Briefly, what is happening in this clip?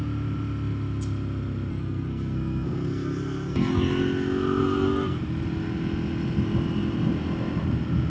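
Ducati 1098S sport bike's L-twin engine running under way.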